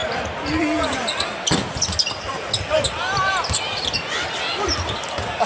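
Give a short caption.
Basketball dribbled on a hardwood court, the bounces coming in short runs over steady arena crowd noise.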